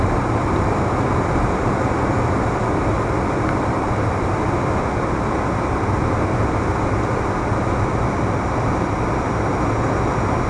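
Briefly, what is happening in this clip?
Steady road and engine noise of a car cruising on a highway, heard inside the cabin through a windshield-mounted dashcam.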